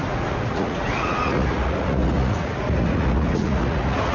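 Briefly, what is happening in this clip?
Car body-shop assembly line running: industrial robots' motors whining up and down in pitch over a steady machinery din, with bursts of pneumatic hiss and a couple of sharp clicks.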